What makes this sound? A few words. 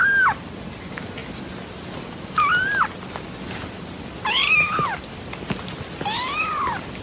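kitten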